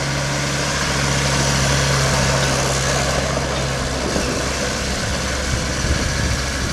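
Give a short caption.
Kubota M4700 tractor's four-cylinder diesel engine running under way.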